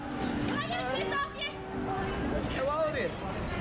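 Voices talking close to the microphone over busy city street noise with traffic, cutting in suddenly from silence.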